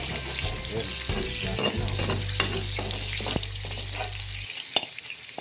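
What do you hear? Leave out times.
Pork pieces sizzling in hot oil in a frying pan while a metal spatula scrapes and clinks against the pan as the pork is scooped out.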